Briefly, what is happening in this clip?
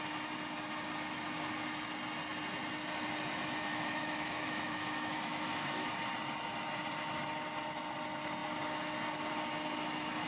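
CNC router spindle cutting a circle in clear acrylic sheet, with a vacuum dust extractor pulling the chips through the dust shoe: a steady high machine whine over cutting noise, unchanging throughout.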